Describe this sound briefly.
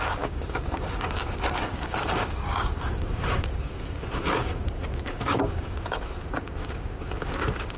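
A knife sawing through the crisp crust of a round loaf of bread on a wooden board, with crackling, scraping strokes and a few sharp knocks against the board.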